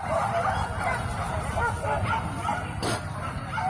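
Several pig-hunting dogs barking and yelping at once in many short, overlapping calls, over a steady low background noise.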